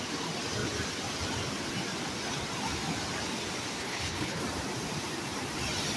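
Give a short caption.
River water rushing and churning through a barrage's sluice gates and down its concrete spillway, a steady white-water rush.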